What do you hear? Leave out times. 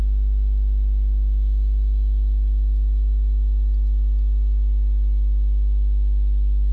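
Steady low electrical mains hum.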